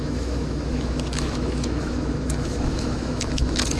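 Steady low mechanical hum aboard a bass boat, with a run of sharp clicks and knocks from about a second in, loudest near the end, as a bass and the gear are handled.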